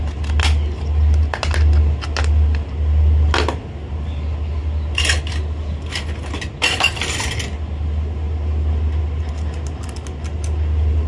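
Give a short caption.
Miniature stainless-steel and plastic toy kitchen utensils clinking and clattering as they are handled, lidded and set down: many separate sharp clinks and light knocks, over a steady low hum.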